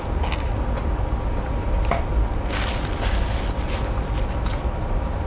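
A man chewing a mouthful of chicken Big Mac, soft wet mouth noises over a steady low room hum, with one sharp click about two seconds in and a short crackle just after.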